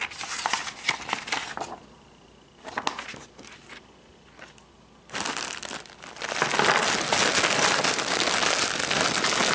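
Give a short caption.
Short rustles of paper and cardboard as the flyer and contents are taken out of a jigsaw puzzle box.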